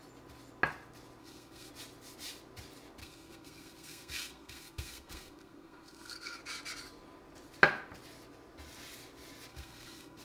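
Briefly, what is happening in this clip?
Paintbrush bristles swishing and scraping across bare particle board as oil-based polyurethane varnish is brushed on, in repeated short strokes. Three sharp clicks break in, the brush knocking against the rim of the small metal can as it is dipped.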